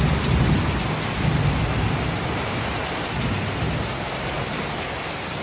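Heavy rain pouring down, a dense steady hiss, with a low rumble underneath that is strongest in the first two seconds and slowly eases.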